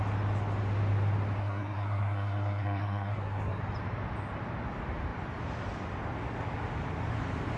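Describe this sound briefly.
Steady rumble of distant road traffic.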